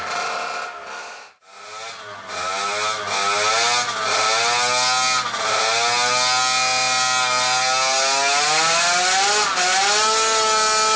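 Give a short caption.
Turbocharged 50cc Minarelli AM6 two-stroke engine on a dyno test run, revving up and down over and over.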